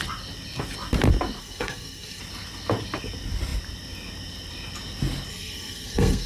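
A few sharp knocks and light handling noises as medicine packets and a foil blister sheet are set down on a table, the loudest about a second in and another near the end. Crickets chirp faintly and steadily in the background.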